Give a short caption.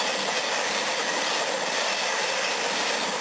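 Freight train passing through a station at speed.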